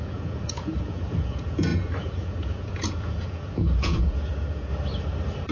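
Stick-welding arc from a 5/64 in 6013 electrode on thin square steel tubing, crackling and hissing, cuts off just after the start. After it come only a few faint, scattered ticks and one low thump a little over three and a half seconds in.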